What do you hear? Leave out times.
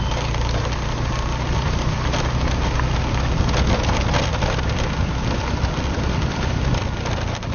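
Motorcycle engine running while riding along a rough dirt track.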